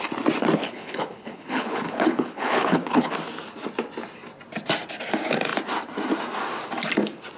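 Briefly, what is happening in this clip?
Cardboard box and plastic packaging being handled as a router is unboxed: scattered light taps and scrapes.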